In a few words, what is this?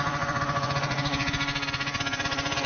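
RC car engine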